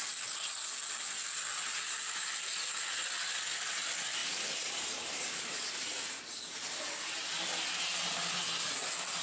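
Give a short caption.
Model steam locomotive running on the track, its motor and gearing whirring with a ratchety mechanical clatter from the wheels and running gear.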